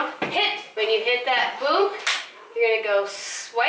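A woman's voice singing phrases, with a single thump about half a second in.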